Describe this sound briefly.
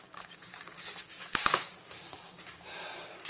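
Small scissors snipping off the tails of nylon zip ties: a dozen or so sharp clicks at irregular intervals.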